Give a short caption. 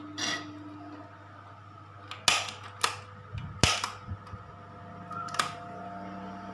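A handful of sharp clicks and knocks from handling the plastic housing and wiring of an opened food processor while its power cable is swapped, over a steady low hum.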